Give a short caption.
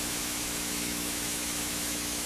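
Craftsman 1/2 HP air compressor pump running steadily on a test run just after repair: a loud, even hiss of air over the motor's steady hum, the piston ring still seating in.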